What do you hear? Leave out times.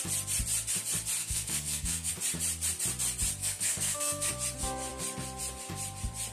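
Star foil balloon being pumped up through its valve.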